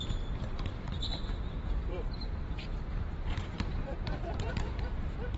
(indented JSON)
{
  "title": "臺北科技大學, Taipei City - Basketball court",
  "date": "2015-06-18 18:06:00",
  "description": "Basketball court\nBinaural recordings\nSony PCM D100 + Soundman OKM II",
  "latitude": "25.04",
  "longitude": "121.54",
  "altitude": "16",
  "timezone": "Asia/Taipei"
}